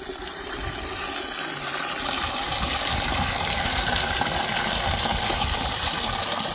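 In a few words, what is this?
water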